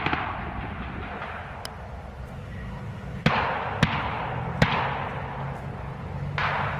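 A short, rapid burst of machine-gun fire, then single gunshots over the next several seconds, each trailing a long echo.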